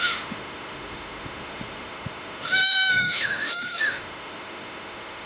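Young goat kid bleating: a short high bleat at the start, then a longer, wavering, two-part bleat about two and a half seconds in.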